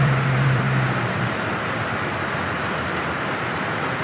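Steady rain falling on banana leaves and surrounding foliage, an even hiss with faint patter of drops. A low steady hum underneath fades out about a second in.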